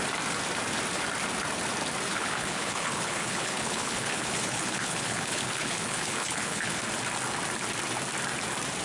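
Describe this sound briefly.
Heavy rain pouring down steadily, a dense even hiss.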